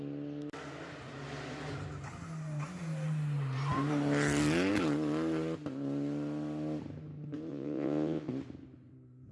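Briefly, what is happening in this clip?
Rally cars at racing speed passing close by, three in turn. Each engine climbs and drops in pitch through quick gear changes, and its pitch swoops down as it goes past.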